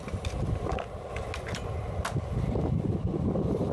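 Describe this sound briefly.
Skateboard wheels rolling over a concrete skatepark surface, a continuous rumble broken by many sharp clicks and knocks.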